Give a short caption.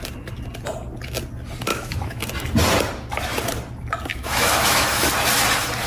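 Golden retrievers chewing on chew treats: irregular crunches, clicks and gnawing.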